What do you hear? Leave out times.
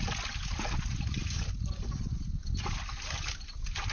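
Water sloshing and splashing irregularly.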